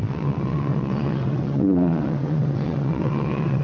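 Steady low rumble of background noise, with a short voiced hesitation from a man about two seconds in.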